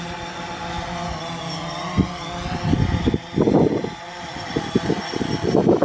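DJI quadcopter drone's propellers whining steadily as it hovers and comes down, the pitch drifting slightly. Wind buffets the microphone in gusts, heaviest about three and a half and five and a half seconds in.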